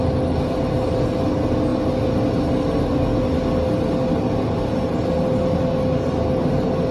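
KONE passenger elevator car travelling between floors with the doors shut: a steady low rumble and a constant whine-like hum heard from inside the car.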